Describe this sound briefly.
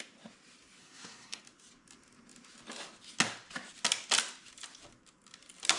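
Scattered clicks, taps and knocks of a ruler being worked under the lip of a battery hatch whose seams are epoxied shut, as it is pried at to break it free.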